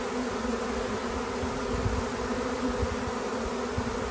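Honeybee swarm humming steadily in a dense cloud around a hive as it moves in through a gap in the box, with an uneven low rumble underneath.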